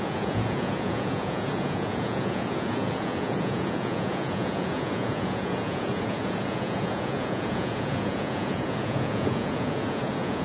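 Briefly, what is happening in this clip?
Steady rushing of a river in violent flood, its muddy water laden with cut logs.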